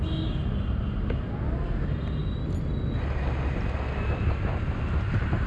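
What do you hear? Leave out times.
Motorcycle engine running while riding through city traffic, a steady low rumble.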